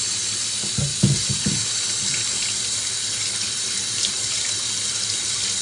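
Kitchen tap running steadily into a stainless steel sink, the stream splashing over hands as they scrub potatoes under it.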